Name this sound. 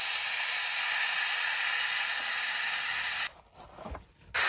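steam cleaner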